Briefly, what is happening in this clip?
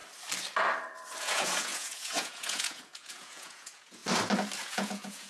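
Plastic wrapping rustling and cardboard packaging being handled as bicycle parts are pulled out of a shipping box, with a few sharp knocks and clatters among them.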